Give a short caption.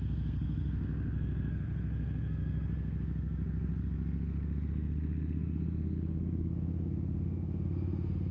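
Harley-Davidson V-Rod Muscle's liquid-cooled Revolution V-twin running through Vance & Hines Competition Series slip-on mufflers with the catalytic converters removed, heard while riding.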